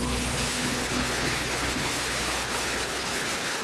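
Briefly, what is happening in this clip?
Rough sea surf breaking and washing over the rocks at the foot of a stone sea wall.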